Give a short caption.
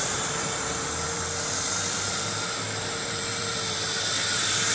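A small toy's high-speed electric motor whining steadily, its pitch dipping briefly a few times.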